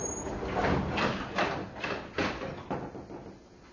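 The doors of a 113-series electric train sliding shut: a sudden slam followed by a run of knocks and rattles, about two a second, fading out after about three seconds.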